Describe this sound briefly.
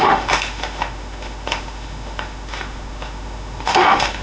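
A metal spoon scooping potting mix out of a plastic bag, with light clicks and patter as the mix drops into a small plastic pot.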